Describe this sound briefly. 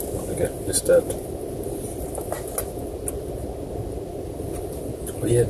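Cutlery clicking now and then while eating, over a steady low hum inside a car.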